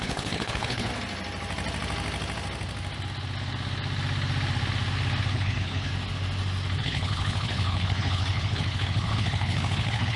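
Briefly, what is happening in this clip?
Ursus C-330M tractor's two-cylinder diesel engine running steadily as it hauls a loaded firewood trailer along a muddy forest track.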